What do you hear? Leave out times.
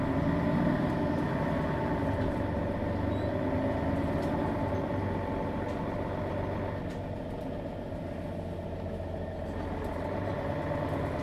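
Mercedes-Benz Citaro G articulated bus's Daimler OM 457 hLA diesel engine running under load as the bus drives.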